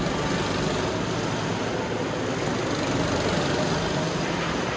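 Rental go-kart engines running as several karts race around the track, a steady engine drone with no pauses.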